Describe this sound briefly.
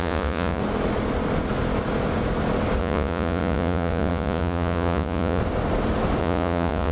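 2017 Husqvarna 701 Supermoto's single-cylinder engine pulling up through the gears.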